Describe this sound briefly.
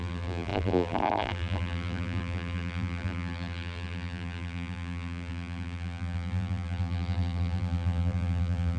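Car engine idling steadily with a low, even hum.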